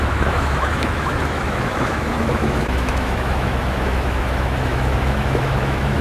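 Creek water flowing over rocks and shallows: a steady rushing hiss.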